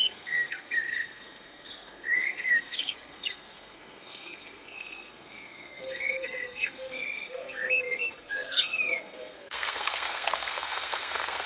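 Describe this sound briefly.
Small birds chirping and calling in short, scattered bursts, with a quieter stretch between them.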